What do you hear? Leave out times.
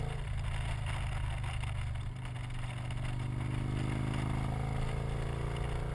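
Victory motorcycle's V-twin engine running under way, its pitch rising several times as the bike accelerates, over steady wind and road noise.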